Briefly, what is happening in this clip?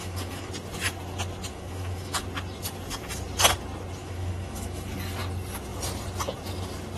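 Masking tape being peeled and crumpled off a small painted model car body by gloved hands: faint, irregular crinkles and ticks over a low steady hum.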